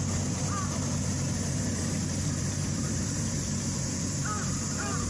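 Crow cawing: one short caw about half a second in, then three more near the end, over a steady low hum.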